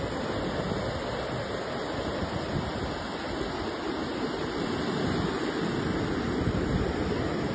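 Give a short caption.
Ocean surf washing onto a sandy beach, a steady rush that swells and ebbs, with some wind on the microphone.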